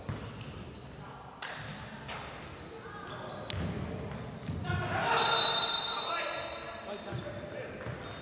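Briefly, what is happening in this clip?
Basketball being dribbled and bouncing on a hardwood gym floor, with sharp knocks and players' and spectators' voices echoing in a large hall.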